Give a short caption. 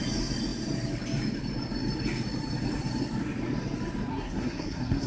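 Colored pencil shading on paper: a steady scratchy rubbing.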